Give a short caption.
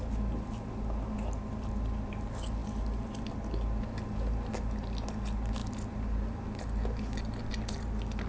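Close-miked chewing of a slice of pizza topped with creamy penne pasta, with irregular biting clicks and occasional crunches, over a steady low hum.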